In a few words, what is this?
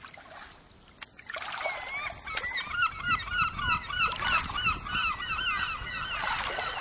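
bird flock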